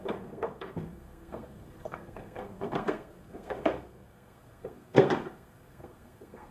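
Plastic parts of a BMW R1200RT motorcycle handled by gloved hands: a string of irregular knocks and clatters, with one sharper knock about two-thirds of the way through.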